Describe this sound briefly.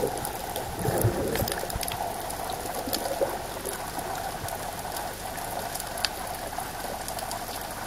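Underwater ambience through a camera housing: a faint steady hiss full of fine crackling clicks.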